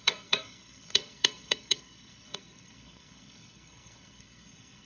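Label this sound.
utensil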